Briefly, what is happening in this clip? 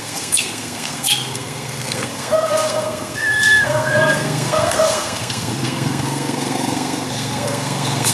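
A string of short, high squeaky animal calls, several in a row, over a steady low hum, with two sharp clicks early on.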